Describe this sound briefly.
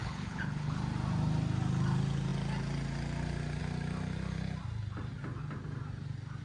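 Topens AD8S dual swing gate opener's electric actuator arms running as both gates swing closed.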